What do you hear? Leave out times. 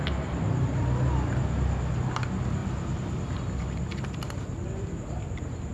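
Cats eating dry kibble from plastic bowls: crunching and chewing with scattered small clicks, over a low steady rumble.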